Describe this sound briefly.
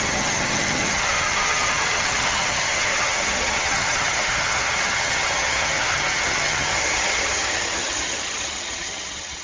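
Electric jigsaw running and sawing through a wooden bar, with a steady high whine over the buzz of the blade.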